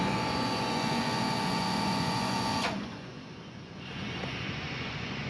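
Air conditioner compressor and fan motor running with a steady hum of several tones, then cutting out suddenly with a click about two and a half seconds in; a steady noise without the tones comes back about a second and a half later. This on-off cycling is what the technician puts down to an undercharge of R22 refrigerant.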